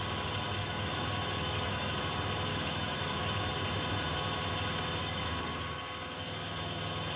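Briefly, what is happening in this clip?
Vertical milling machine running with a small 1/4-inch end mill cutting a slot in a metal sleeve: a steady, dense mix of motor hum, spindle whine and cutting noise.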